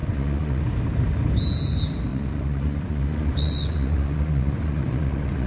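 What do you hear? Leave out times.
Heavy articulated lorry's diesel engine running, a low steady rumble as it drives slowly off a roll-on roll-off ferry's ramp.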